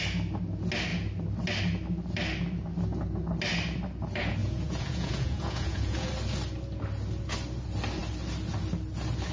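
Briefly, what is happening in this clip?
Kitchen knife chopping carrot against a plate.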